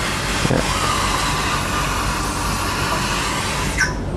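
Aerosol can of Motul C1 chain cleaner spraying onto a motorcycle drive chain: a steady hiss for about four seconds that cuts off with a click. There is a soft knock about a second in.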